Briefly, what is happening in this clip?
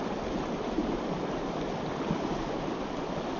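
Shallow, rocky mountain river rushing steadily over stones and small rapids.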